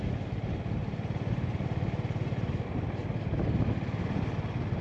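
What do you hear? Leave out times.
Honda GB350's single-cylinder engine running.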